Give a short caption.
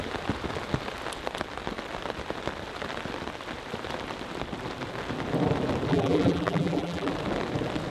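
Heavy, steady rain falling.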